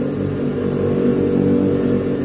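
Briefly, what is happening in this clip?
Fujita bench grinder's electric motor running with a steady multi-tone hum while a steel sword blade is held against the spinning polishing drum on its shaft, the sound swelling and easing as the blade is worked.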